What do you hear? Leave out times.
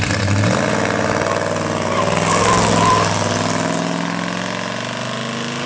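A line of classic and modern cars drives past one after another as they pull away, among them an early-1970s Plymouth muscle car and a late-1930s Ford pickup.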